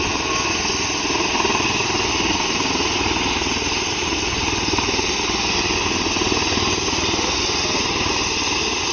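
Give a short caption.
Airbus H135 trauma helicopter's turbine engines running on the ground.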